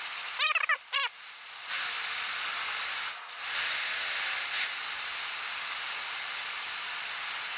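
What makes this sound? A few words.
rotary tool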